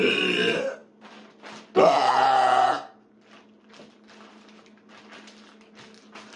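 A woman makes two loud, drawn-out wordless vocal sounds, each about a second long, with a pitch that wavers. After that come only faint light taps and handling noises over a steady low hum.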